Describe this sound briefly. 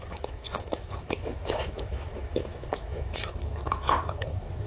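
Close-miked chewing and crunching of hard chunks of white edible clay coated in wet clay paste: a dense run of small crunches.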